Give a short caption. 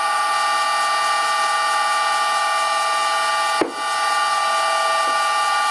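An old metal lathe's headstock spindle running steadily in its freshly reassembled tapered bronze bearings, belt-driven by an electric motor, making a steady whine of several tones. This is a run-in test of the newly adjusted spindle, and little heat is building up in the bearings.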